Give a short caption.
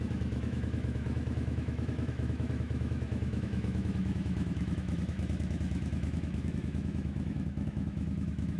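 Suzuki TL1000S's 90-degree V-twin engine idling steadily.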